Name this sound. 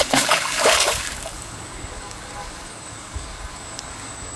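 splash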